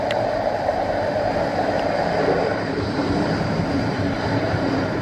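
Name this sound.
tram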